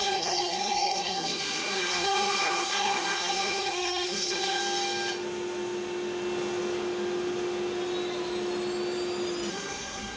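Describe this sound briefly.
CNC router cutting poplar with a 1/4-inch bit in a HiTECO spindle at 24,000 rpm and a fast 528 inches-per-minute feed: a steady high whine over the constant rush of a dust collector.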